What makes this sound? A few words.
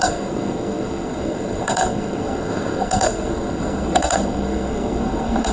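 computer mouse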